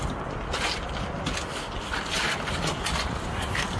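Irregular scuffs, scrapes and light knocks of shoes and hands on rock as people clamber into a narrow rock crevice.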